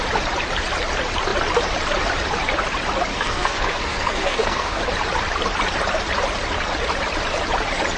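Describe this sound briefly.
Mountain stream flowing, a steady, unbroken rush of water with small splashes running through it.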